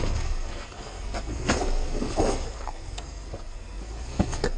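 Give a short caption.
Jeep Wrangler crawling over creek-bed rocks: a steady low engine rumble, with the tyres crunching over stone and several sharp knocks.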